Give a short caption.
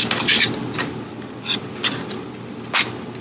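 Stiff printed paper cards being flipped through and slid over one another by hand: scattered crisp rustles and light taps at an irregular pace.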